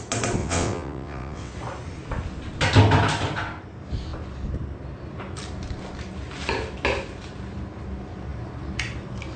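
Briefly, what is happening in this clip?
A wooden spoon tapping and scraping in a small wok as food and sauce are added and stirred.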